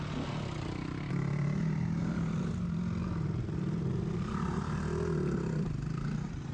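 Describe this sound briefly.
Four-stroke dirt bike engine running as it is ridden over a rough trail.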